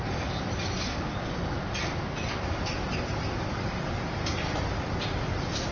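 Steady low background rumble, like distant traffic or building machinery, with a few short, sharp clicks scattered through it.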